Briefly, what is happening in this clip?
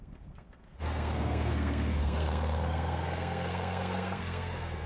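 Volkswagen Beetle's air-cooled flat-four engine as the car drives past.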